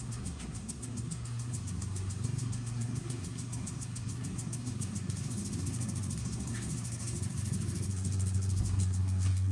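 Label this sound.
lawn mower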